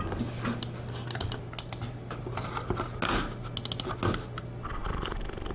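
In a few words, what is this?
coffee grinder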